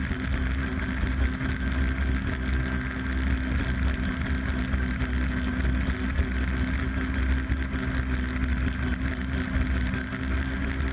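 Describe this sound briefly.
Yamaha Apex snowmobile's four-stroke four-cylinder engine running steadily at cruising speed, with the rush of track and wind underneath.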